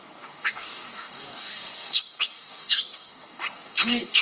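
Baby monkey giving a string of short, high-pitched squeaks, with one lower call about four seconds in.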